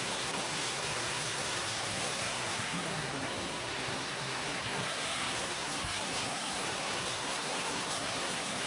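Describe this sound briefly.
Mountain stream rushing and cascading over rocks at the top of a waterfall: a steady, loud rush of white water.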